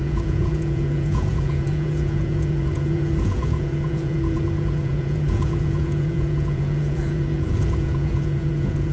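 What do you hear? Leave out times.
Cabin noise of a Boeing 737-800 taxiing: its CFM56-7B engines running at idle, heard as a steady low hum with a rumble underneath.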